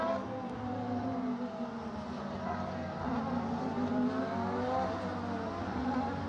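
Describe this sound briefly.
A pack of SUPER GT race cars on the formation lap, engines running at low pace with repeated quick rev blips and gear changes, getting louder as the field comes round.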